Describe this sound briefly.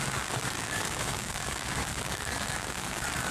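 Steady rain falling on floodwater and wet ground, an even hiss that does not let up. A steady low hum runs underneath.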